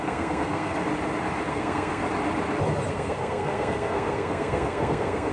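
Passenger train carriage running on the rails, a loud steady rumble and rattle of the wheels and carriage heard in the vestibule by the gangway.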